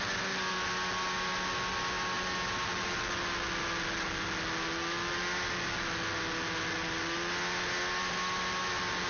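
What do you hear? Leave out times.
Snowmobile engine running under way, heard from on board.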